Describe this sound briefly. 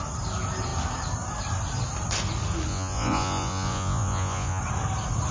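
Outdoor ambience of insects droning steadily at a high pitch, with faint bird calls and a few short knocks and rustles.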